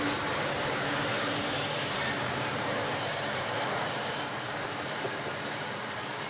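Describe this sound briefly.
Grain hopper wagons of a freight train rolling past close by: steady wheel-on-rail rumble and rattle.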